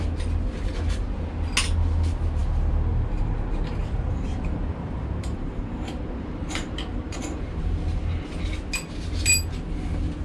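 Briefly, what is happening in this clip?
Scattered light metallic clinks and taps of hand tools and parts against the cast-iron headstock of a milling machine being dismantled by hand, over a steady low rumble.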